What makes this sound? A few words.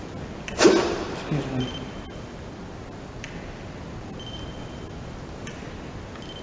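knock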